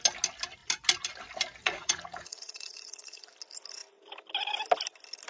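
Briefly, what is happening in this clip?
Glass stirring rod clinking and scraping against the inside of a glass beaker while a dark silver-oxide slurry is stirred during its sugar-and-lye reduction to silver metal, an exothermic reaction.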